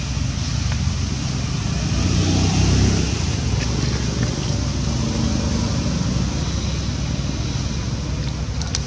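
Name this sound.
traffic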